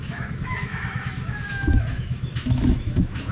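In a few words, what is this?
rooster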